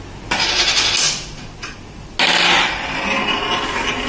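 A metal coin rolling across a wooden tabletop. A light rattle with a sharp click about a second in, then a louder rattle about halfway through that slowly dies away.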